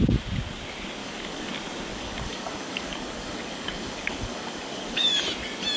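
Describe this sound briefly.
High bird calls, each a quick run of falling chirps.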